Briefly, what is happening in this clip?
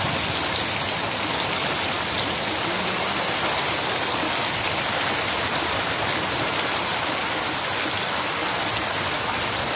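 Heavy rain falling steadily on a wet dirt road, a dense, even hiss of drops.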